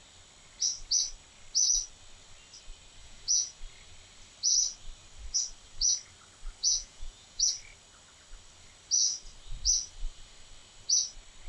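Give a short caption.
A bird chirping.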